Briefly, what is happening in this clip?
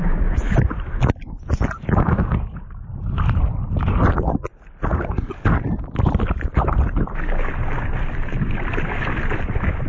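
Sea water splashing and rushing against a GoPro camera held at the surface while a surfer paddles a surfboard through choppy water.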